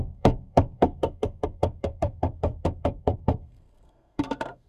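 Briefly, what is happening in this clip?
A mallet striking the handle of a screwdriver set against the fuel pump's locking ring, knocking the ring round to undo it without the special tool.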